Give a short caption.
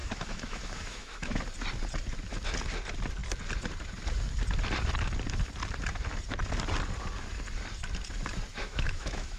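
Orbea mountain bike ridden fast down a rough trail: tyres on rock and dirt, with many knocks and rattles over the bumps, over a constant rumble of wind on the camera microphone.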